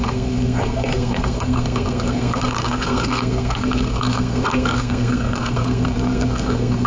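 Soft, scattered clicks and taps of fingers handling a small hard plastic object, with a brief flurry of clicks around the middle and one sharper click a little later, over a faint steady hum.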